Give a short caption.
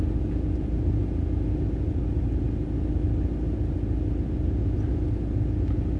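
The 2012 VW Passat's 2.0 TDI four-cylinder diesel engine idling steadily, heard from inside the car's cabin as a low rumble with a constant hum.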